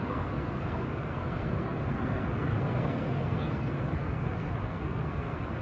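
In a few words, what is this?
jet engine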